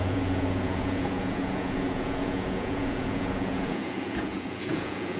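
Gondola lift station machinery running with a steady, loud mechanical drone and hum. About four seconds in it thins to a lighter rumble, with a few sharp knocks near the end.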